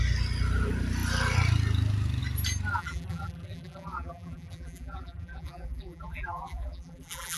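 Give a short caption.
A motor vehicle passing on a nearby road.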